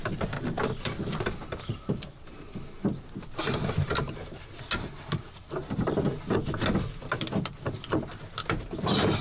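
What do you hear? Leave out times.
Knocks, clinks and scrapes of metal parts being handled as a Polaris RZR drive shaft is worked by hand into its center carrier bearing, with many short sharp knocks throughout.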